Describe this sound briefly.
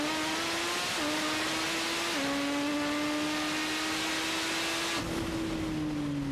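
Mazda 13B two-rotor rotary engine of a drag-racing RX2 at full throttle, heard from inside the car.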